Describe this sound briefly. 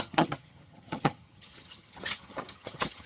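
Camping gear being handled: the nylon of a sleeping bag and sleeping pad rustling and swishing on a fabric camp cot, with many small clicks and knocks.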